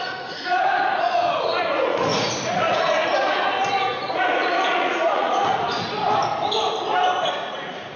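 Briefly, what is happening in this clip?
Players and spectators calling out and shouting in a reverberant gymnasium during a volleyball rally.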